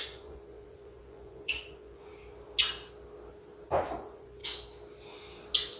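A man sipping beer from a glass: about six short sips and swallows, spread over the few seconds, with a faint steady hum underneath.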